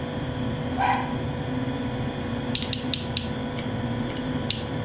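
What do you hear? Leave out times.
New Carrier gas furnace starting up: its draft inducer motor running with a steady hum.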